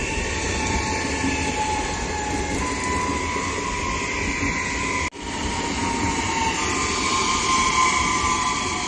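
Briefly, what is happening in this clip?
EVS2 "Sapsan" high-speed electric train (Siemens Velaro Rus) passing at speed.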